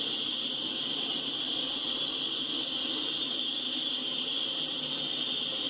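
Double-stack container cars of a freight train rolling past: a steady rumble of wheels on rail with a steady high-pitched whine over it.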